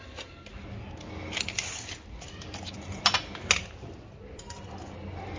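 Light metal clinks and knocks from handling a set of 16 mm steel round shafts in an aluminium frame as it is laid on its side, with a steel tape measure being drawn out; a rustle about two seconds in and a few sharp clicks later on.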